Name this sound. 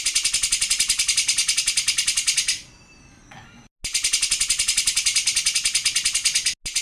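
bulbul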